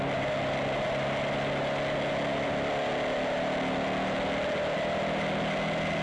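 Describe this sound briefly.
Racing car engine heard from inside the cabin, loud and unbroken under hard driving on a circuit.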